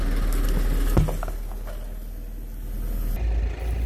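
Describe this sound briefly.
A car's engine rumbling low as its tyre rolls slowly over asphalt and crushes a metal spray can, with a couple of sharp crunching snaps as the can gives way. Later the tyre presses over soft kinetic sand with the engine still running.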